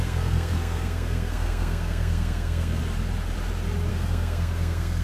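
A sportfishing boat's engines running steadily at trolling speed, a deep even hum, with the wake churning and wind on the microphone.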